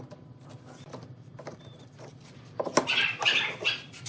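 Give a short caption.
Scattered knocks and taps of wooden boards being handled and laid together in a glue-up, with a wooden stick scraping glue across the wood, over a faint steady hum.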